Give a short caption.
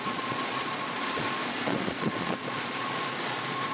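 Bonadeo 368 center console boat running under way: a steady engine note with a high tone over rushing wind and water.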